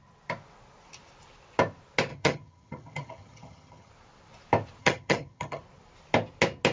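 About a dozen light hammer taps in small bunches, seating a snap ring in the bore of a motorcycle clutch master cylinder; they are kept gentle so the ring doesn't snap.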